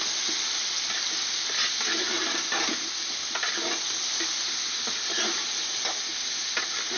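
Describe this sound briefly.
Whole scotch bonnet peppers frying in hot oil in a large metal pot, a loud steady sizzling hiss.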